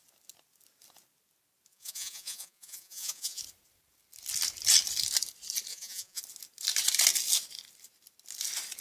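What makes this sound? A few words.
foil wrapper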